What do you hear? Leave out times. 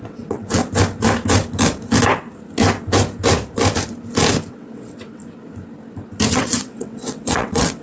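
Kitchen knife chopping an onion on a plastic cutting board.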